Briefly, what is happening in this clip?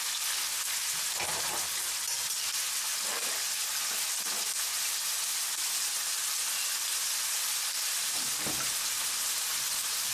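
Chopped red onion sizzling in hot olive oil in a stainless steel frying pan.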